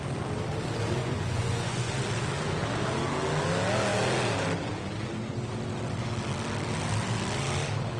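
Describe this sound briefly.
Several stock pickup truck engines revving hard in a demolition derby, their pitch repeatedly climbing and falling as the trucks push and ram one another, with occasional bangs from the collisions.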